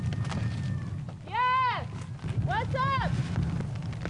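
Young children calling for their mother from far off: two long, high shouts, each rising and then falling in pitch, over a low steady rumble.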